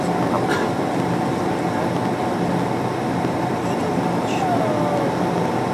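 Cabin noise of a Boeing 767-400 climbing after take-off, heard beside the engine: its turbofans running steadily at climb power under a constant airflow hiss and a steady hum. A short falling whine sounds about five seconds in.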